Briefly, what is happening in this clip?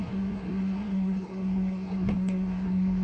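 Boeing 717's rear-mounted Rolls-Royce BR715 turbofans heard from inside the cabin during taxi: a steady low drone with faint whines that shift in pitch.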